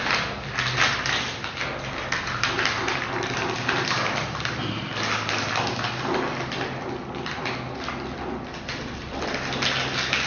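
Laminated foil-and-plastic sweet pouch crinkling and rustling as it is handled and torn open, in irregular crackles.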